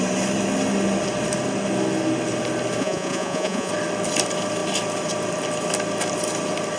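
Puppies eating dry kibble from a bowl: scattered small crunches and clicks, mostly in the second half, over a steady electrical hum.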